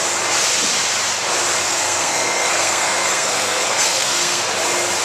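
Wet-extraction floor wand running steadily as it sucks rinse water and foam off a stone floor: a loud, even rushing hiss with a faint steady whine underneath.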